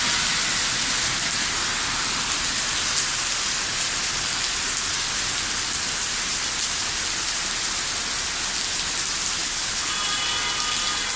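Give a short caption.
Heavy rain pouring onto a wet street and pavement.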